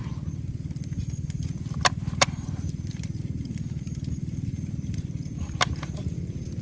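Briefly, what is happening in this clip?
Kitchen knife slicing seared beef on a wooden cutting board, with a few sharp taps of the blade on the board, two of them close together, over a steady low rumble.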